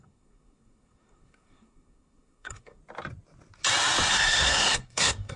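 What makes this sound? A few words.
cordless drill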